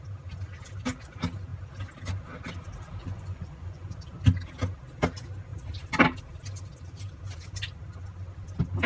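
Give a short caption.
Kitchen knife cutting raw lamb on a bamboo cutting board: irregular knocks and clicks of the blade and meat against the board, over a steady low hum.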